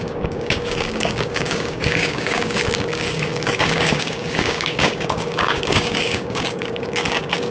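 Cellophane shrink-wrap being peeled and torn off a DVD case, crinkling and crackling in irregular snaps.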